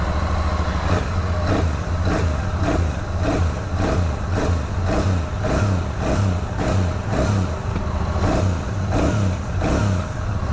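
Royal Enfield 650 parallel-twin engine idling through its stock exhaust. From about a second in it is given light, quick throttle blips about twice a second, kept gentle because the engine is new and not yet run in.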